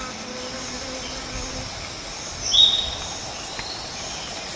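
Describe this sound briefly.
Forest ambience: a steady faint high insect drone.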